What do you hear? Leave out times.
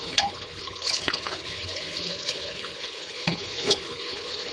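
Metal ladle stirring washed red lentils (masoor dal) into hot fried masala in an aluminium pressure cooker.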